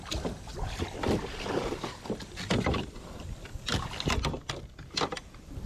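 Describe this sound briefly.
Water splashing and irregular sharp knocks against a kayak hull as a hooked bowfin is brought alongside and grabbed by hand.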